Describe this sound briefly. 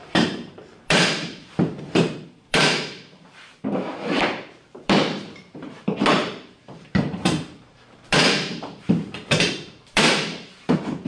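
Repeated mallet blows on the plunger of a Primatech H330 manual hardwood floor nailer, driving nails through the tongues of floorboards.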